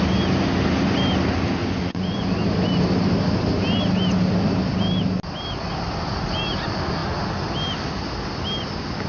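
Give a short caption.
Airbus A320 jet engines running at low thrust as the airliner taxis, a steady drone with a low hum.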